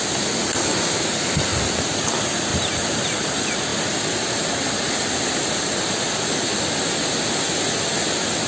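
Steady outdoor background hiss, with a sharp click about half a second in and a faint knock shortly after.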